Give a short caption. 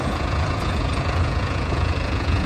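Heavy diesel engine running steadily.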